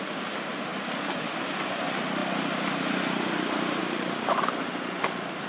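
Steady rushing background noise, with a few sharp clicks about four and a half seconds in.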